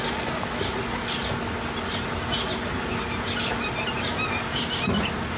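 Small birds chirping and twittering in short high calls, busier in the second half, over a faint steady hum. Two dull thumps come near the end.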